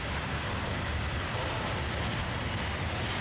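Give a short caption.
Coal hopper cars of a freight train rolling past: a steady low rumble of steel wheels on rail, with faint wheel clicks.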